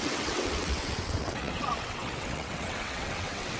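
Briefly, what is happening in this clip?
Small Baltic Sea waves washing onto a sandy beach, a steady surf noise, with wind buffeting the microphone.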